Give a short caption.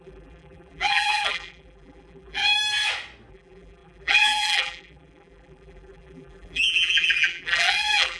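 White cockatoo calling over and over.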